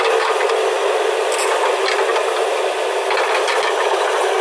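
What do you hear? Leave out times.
Backhoe loader's engine running steadily.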